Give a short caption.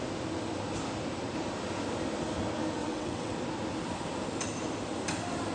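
Cross shaft mechanical power press running, with a steady machine hum from its drive.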